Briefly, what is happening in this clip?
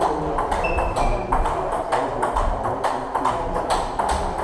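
Table tennis balls clicking off bats and tables at several tables at once, a fast, irregular ticking that never stops, with indistinct voices around the hall.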